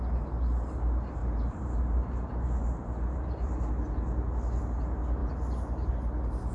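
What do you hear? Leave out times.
Steady low outdoor rumble, strongest in the bass.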